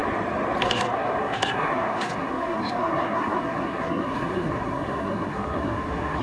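Airbus A340 rolling out on the runway just after touchdown: a steady distant roar from the four-engined airliner, with a few faint ticks in the first couple of seconds.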